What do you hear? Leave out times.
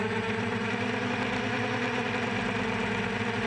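DJI Phantom quadcopter's electric motors and propellers buzzing steadily, picked up close by the GoPro riding on the drone.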